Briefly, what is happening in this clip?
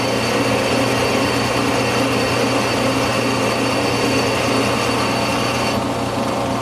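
Metal lathe running with a steady motor hum while the tool turns down a section of a small steel stud.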